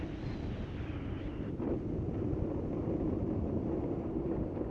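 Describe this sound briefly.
Wind rushing over the microphone and wheels rolling on rough asphalt as a downhill race kart runs at speed through a bend.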